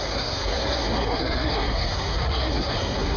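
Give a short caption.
Circus train's passenger cars and trailer-laden flatcars rolling past at close range: a steady loud rumble and clatter of steel wheels on the rails.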